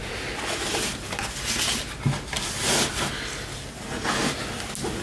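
Folded linen bedding being gripped and worked out of its fabric bag: soft, faint fabric rustling in a few swells, with one small click near the end.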